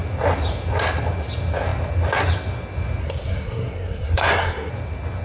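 Potting soil being scooped and scraped in a plastic bucket: a series of short scrapes and knocks, the loudest about four and a half seconds in, over a steady low hum.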